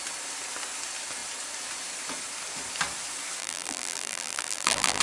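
Rapini, onion, ginger, carrot and celery sizzling as they sauté in a stainless steel saucepan, with a steady hiss. A spoon stirs them, giving a couple of light clicks and then a short burst of clatters against the pan near the end.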